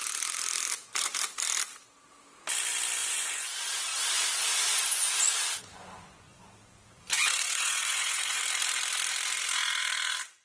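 Cordless power driver running in three runs of a few seconds each, with brief starts and stops between them, driving self-tapping screws into concrete and through timber into concrete.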